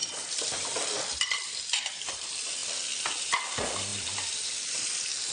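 A steady hiss that cuts off abruptly near the end.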